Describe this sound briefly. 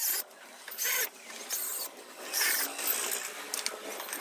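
Irregular clicks, knocks and short scraping bursts of tools and metal parts being handled and set down during washing machine reassembly.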